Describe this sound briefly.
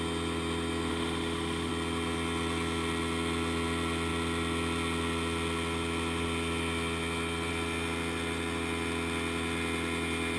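Small 1 hp two-stroke outboard, built from a string-trimmer engine, running at a steady throttle, heard close up from on board. After a sudden cut it is heard from the bank, fainter and mixed with river and air noise, growing louder as the boat comes nearer.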